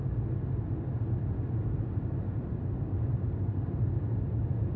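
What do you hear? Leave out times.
Steady low rumble of road and tyre noise inside a car's cabin at motorway speed.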